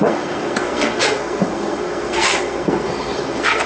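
Spatula scraping pastry cream off the underside of a fine-mesh metal sieve: three short scraping strokes about a second apart, with soft taps in between.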